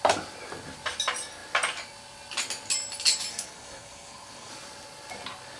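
Steel hand tools clinking against each other and against the engine: a dozen or so sharp metallic clinks with a brief ring, in small clusters with a quiet stretch in the middle, as a spanner is taken up to readjust the valve clearance on the rocker's adjuster. Near the end a couple of lighter clicks as the spanner meets the adjuster's lock nut.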